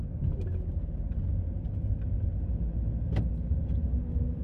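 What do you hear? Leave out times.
Steady low rumble of a car driving slowly, heard inside the cabin: engine and tyre noise, with a few faint clicks.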